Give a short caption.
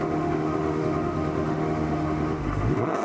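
Mercedes-Benz C63 AMG's naturally aspirated 6.2-litre V8 running at a steady idle just after a cold start, heard from behind its quad exhaust tips through the factory exhaust.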